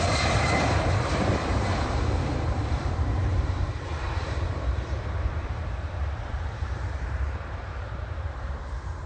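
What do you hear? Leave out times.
Jet aircraft engines whining.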